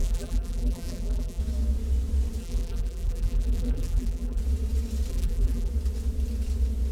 Vyžuonų sen., Lithuania, in the well
in old reclamation well